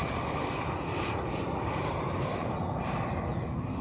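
Propane weed-burner torch running with a steady rushing noise as its flame is played over squirrel carcasses to singe off the fur.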